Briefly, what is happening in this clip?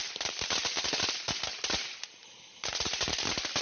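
Ground firework fountain spraying crackling stars: a dense, rapid run of sharp pops and crackles.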